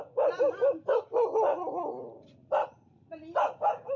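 A dog barking: a quick run of short barks in the first two seconds, then a few more further on.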